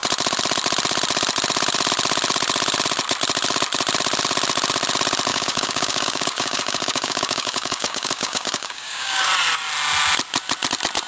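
2003 Smart Parts Shocker SFT electropneumatic paintball marker, fitted with a Virtue board, firing a long rapid string of shots. The firing breaks off briefly about eight and a half seconds in, then a last burst, then it stops suddenly near the end.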